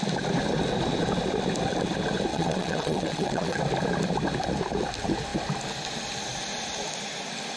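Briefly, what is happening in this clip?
Scuba diver breathing through a regulator underwater.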